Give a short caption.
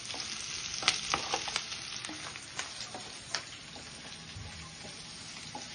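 Chopped onions sizzling in hot oil and butter in a frying pan as they fry to light brown, stirred with a wooden spatula.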